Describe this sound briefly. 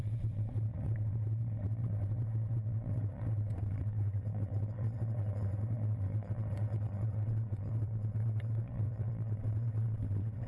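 Loud, steady low rumble of wind and road vibration picked up by a handlebar-mounted GoPro Hero 2 on a bicycle riding over wet pavement.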